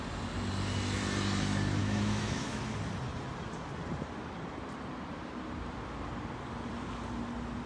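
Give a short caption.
Steady road traffic noise from a busy multi-lane road.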